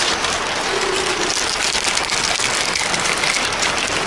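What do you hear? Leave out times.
Forest ambience.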